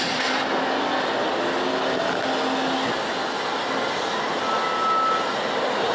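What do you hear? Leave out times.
Norfolk Southern diesel locomotives passing close by at the head of a freight train: engines running with a low hum and wheels rolling on the rails. A thin squealing tone slides slowly down in pitch, and a few short loud bursts of noise break through.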